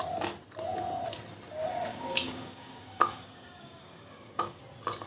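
A hard red slate bar is bitten and chewed with the front teeth, giving several sharp crunches spaced about a second apart that die away near the end.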